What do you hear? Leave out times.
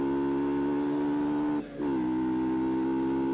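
Yamaha R15 V2's single-cylinder four-stroke engine accelerating hard, its note rising as the rider pulls through the gears, with two brief breaks at the upshifts.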